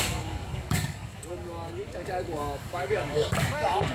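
A volleyball struck hard by hand three times during a rally: sharp slaps near the start, just under a second in, and about three and a half seconds in, the last as a player goes up at the net. Voices in between.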